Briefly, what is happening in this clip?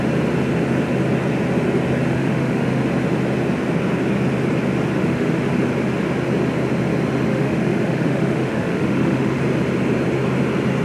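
Steady drone of a small propeller plane's engine and propeller in cruise, heard inside the cabin, with no change in pitch or level.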